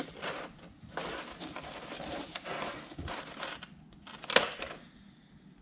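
Rustling and scraping of objects being handled, with a sharp knock at the start and a louder one about four and a half seconds in. A steady high insect trill goes on behind.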